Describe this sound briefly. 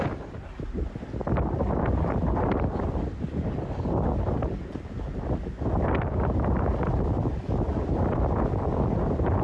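Wind gusting across the microphone on the open deck of a ferry under way, over a steady hum from the ship.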